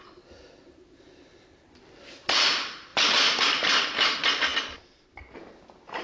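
Barbell loaded with rubber bumper plates dropped onto the lifting platform: one loud bang, a second hit as it bounces, then a couple of seconds of rattling and clattering as the plates and collars settle.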